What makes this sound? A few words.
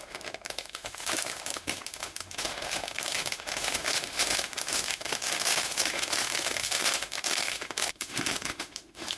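plastic packaging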